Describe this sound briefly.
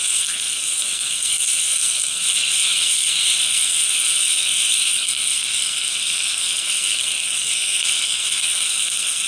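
Whole scored fish sizzling on a hot stone slab over a wood fire.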